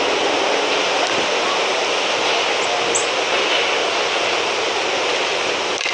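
Steady wind and outdoor background hiss, with a faint high chirp about three seconds in and a single sharp click near the end.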